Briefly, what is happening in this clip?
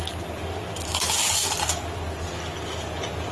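Crisp fried tube papad (nalki papad) stuffed with spiced mashed potato, snapped apart by hand.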